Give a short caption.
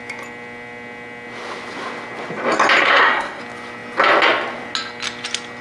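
Metal gears and transmission parts being handled and fitted into a bandsaw gearbox case.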